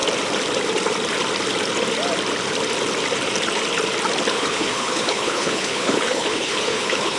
Water stream in Parque da Lavandeira recorded with a Sony M10.
Porto, Portugal, 6 May 2021